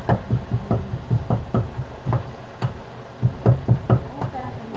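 A rapid, uneven run of dull knocks, about three to four a second.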